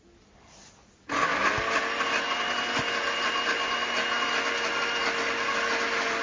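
Countertop blender motor running steadily, whipping egg and oil into thick mayonnaise; it comes in suddenly about a second in, after a near-silent gap.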